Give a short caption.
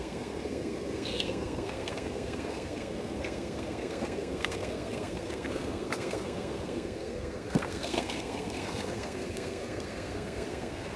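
Fast, shallow river current rushing steadily close by.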